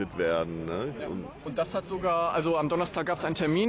Kranstraße, Hamm, Germany - Mahnwache bei Westfleisch Hamm-Uentrop
Während der Interviewaufnahmen müssen die Sprecher*innen immer wieder pausieren wenn gerade wieder ein Laster mit 200 Schweinen in das Werksgelände einbiegt. Eindringliche Vergegenwärtigung des Ausmasses des Tierschlachtens, dass so der Plan, noch um mehr als das Dreifache anwachsen soll.